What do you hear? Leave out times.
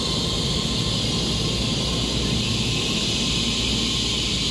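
Taiwan Railway EMU3000 electric train pulling in along the platform: a steady high whine over wheel and rolling noise.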